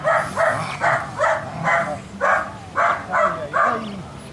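Belgian Malinois puppy barking over and over in quick succession, about two barks a second.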